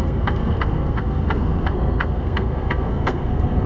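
Truck cab while driving: steady low drone of the engine and road, with an even ticking of about three ticks a second from the turn-signal indicator, which stops about three seconds in.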